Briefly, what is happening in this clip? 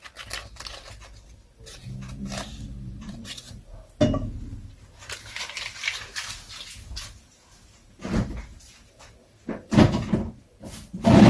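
Kitchen handling noises at a gas stove: a handful of separate knocks of a metal wok on the burner grate.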